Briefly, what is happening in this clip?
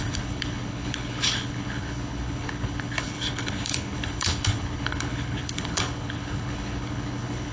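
Scattered short, sharp clicks and taps of small parts and tools being handled on an opened laptop during reassembly.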